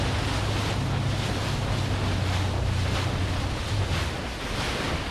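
Motorboat under way: water rushing and splashing along the hull, with wind buffeting the microphone and a steady low engine hum that drops away about four seconds in.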